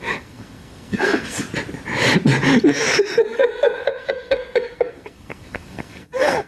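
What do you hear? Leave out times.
A man laughing hard: a few drawn-out, breathy voiced sounds.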